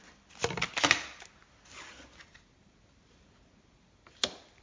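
Oracle cards handled on a wooden table: a few light card clicks and flicks in the first second and a half, then one sharp tap about four and a half seconds in as a card is laid down on the spread.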